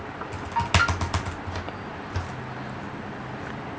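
Computer keyboard keys tapped a few times in the first half, short separate clicks, followed by a faint steady low hum.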